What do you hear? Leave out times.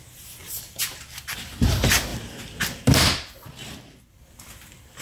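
Panels of a portable tabletop interpretation booth being handled and fitted together: light knocks and rustling.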